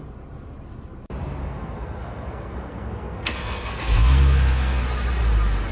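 2007 Mercedes-Benz E350's 3.5-litre V6 exhaust running with a steady low note, then rising sharply and loudly about four seconds in, a deep sound that eases off over the next two seconds.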